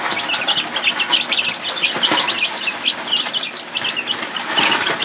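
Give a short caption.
A brood of week-old Silkie chicks peeping softly and without pause, many short chirps overlapping.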